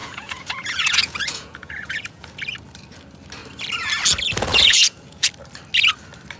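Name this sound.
budgerigar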